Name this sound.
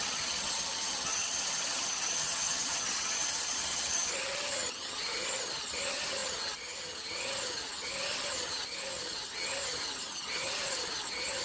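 electric drill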